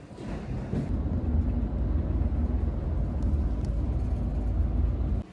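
Water running from a washroom tap into the basin, a heavy low rush that stops abruptly about five seconds in, as an automatic tap shuts off.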